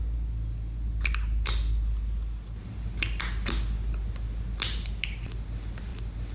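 Scattered sharp clicks and taps, about seven of them at uneven intervals, over a low hum, from handling a small plastic-capped bottle of red makeup liquid and dabbing its brush cap onto slime.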